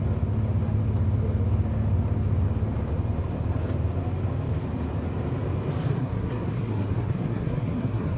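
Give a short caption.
Cummins ISL9 inline-six diesel of a 2010 NABI 40-foot suburban transit bus, heard from on board while the bus is under way.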